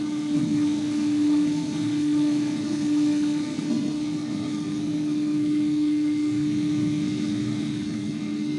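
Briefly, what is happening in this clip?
A 1000-ton Engel ES10000/1000 hydraulic injection molding machine running, a steady machine hum with one strong constant tone and a slow rise and fall in loudness.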